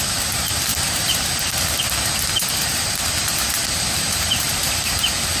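Dry vegetation burning in a field fire, crackling with irregular sharp pops over a steady low rumble.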